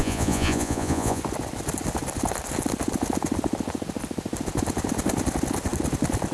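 Footsteps on a wet lane and jacket rustling, close on a body-worn camera's microphone, as a quick, rhythmic scuffing and rustling.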